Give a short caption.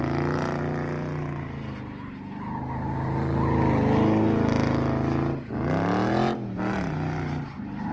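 A car doing donuts: its engine revs up and down over and over while the spinning rear tyres squeal across the pavement.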